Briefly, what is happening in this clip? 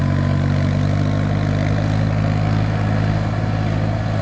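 Farm tractor's diesel engine running steadily at a constant speed as it plows through a flooded paddy field, a low, even drone.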